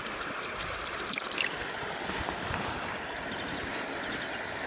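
Creek water running steadily, with one sharp click about a second in. Rapid short high chirps repeat in the background, mostly in the second half.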